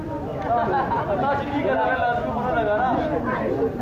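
Several people talking at once: indistinct overlapping chatter.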